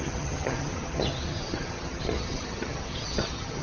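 Footsteps of a person walking at an even pace, about two steps a second, with faint high chirping in the background.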